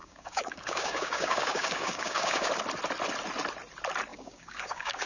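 Muddy water sloshing and splashing in a basin as a plastic toy car is swished and scrubbed through it by hand. It starts about half a second in and eases briefly about four seconds in before picking up again.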